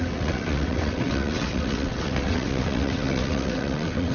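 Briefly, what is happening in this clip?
Freight cars of a CSX train rolling past close by: a steady rumble of wheels on rail with clickety-clack over the joints.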